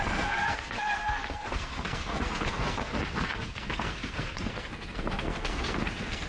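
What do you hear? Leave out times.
Mountain bike descending a wet, leaf-covered dirt trail: a constant clatter of tyres, chain and frame over roots and ruts, with a heavy rumble of wind on the camera microphone.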